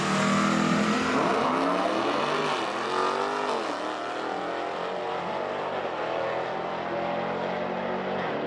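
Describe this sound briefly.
A supercharged V8 Dodge Challenger SRT Demon and an early-1960s Chevy II Nova launch off the drag strip start line and race away at full throttle.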